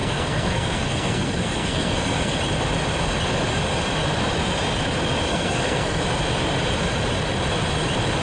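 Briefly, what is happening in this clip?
Empty coal hopper cars of a freight train rolling past, a steady rumble and rattle of wheels on rail, with a faint high squeal of wheels against the rails.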